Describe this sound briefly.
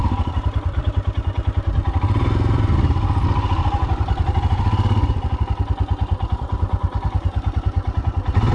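Royal Enfield Himalayan's single-cylinder engine running as the bike is ridden slowly over a rough hillside trail, with the engine note easing off briefly now and then.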